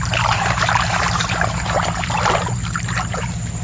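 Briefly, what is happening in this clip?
Shallow muddy water sloshing and splashing irregularly as legs wade through it and hands grope in the mud, with occasional wet squelches and drips.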